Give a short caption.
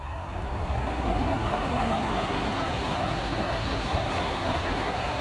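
Class 390 Pendolino electric train passing through at speed.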